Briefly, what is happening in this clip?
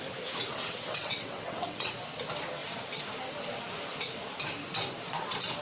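Wok stir-frying: minced pork and chillies sizzling in a steel wok over a high gas flame, while a metal spatula scrapes and knocks against the wok in quick, irregular strokes.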